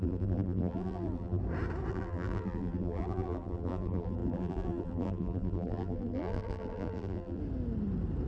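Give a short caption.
Sport motorcycle engines: one bike accelerating hard.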